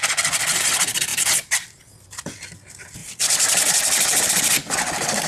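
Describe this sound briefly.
Sandpaper rubbed by hand on the weathered wood of an old lantern, a fast, even scratching of quick back-and-forth strokes.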